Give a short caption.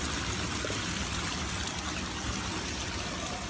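River Lugg water rushing and splashing over mossy rocks, heard with the phone held right over the surface: a loud, steady rush of noise.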